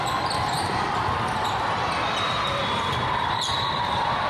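Busy volleyball tournament hall: a steady din of play and distant voices, with balls bouncing and short, high sneaker squeaks scattered through it.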